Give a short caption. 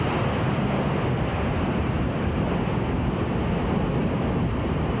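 Steady loud rushing noise of wind on the microphone over the low hum of a boat's engine.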